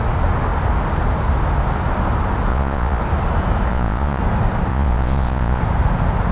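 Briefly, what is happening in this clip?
Outdoor ambience by a pond: a steady high insect drone over a low steady rumble.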